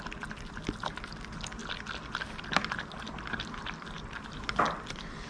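A Maltese licking whipped cream from a small plastic cup: quick, irregular wet licks and smacks, with two louder clicks about two and a half and four and a half seconds in.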